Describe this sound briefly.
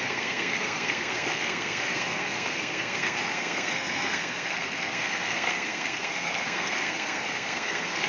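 Rain mixed with small hailstones falling on a corrugated metal sheet roof: a dense, steady patter.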